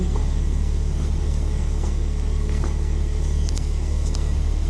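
A steady low background hum, with a few faint scattered clicks and rustles of hands working loose soil and roots in a clay pot. A short hummed voice sounds at the very start.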